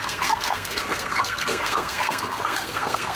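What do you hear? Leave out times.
A flock of six-week-old Ross 308 broiler chickens clucking steadily, with many short calls overlapping throughout and frequent light clicks among them.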